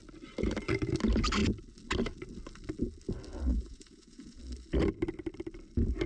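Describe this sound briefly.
Muffled underwater noise from a submerged camera during spearfishing: a low steady wash of water with scattered knocks and scrapes, and several louder rushes of water.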